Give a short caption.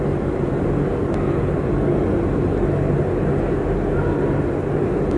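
A steady low rumble with a faint hum running under it, unchanging throughout.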